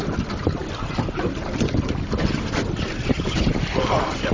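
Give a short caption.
Wind buffeting the microphone on an open boat deck.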